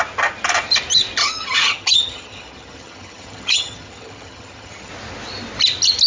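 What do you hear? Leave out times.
Male Javan myna singing in bursts of rapid chattering, clicking and short whistled notes.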